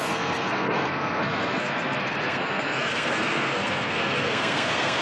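Steady rushing of wind and waves on open water.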